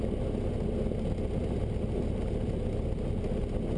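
Cessna 172's piston engine idling with the propeller turning, a steady drone that holds unchanged throughout.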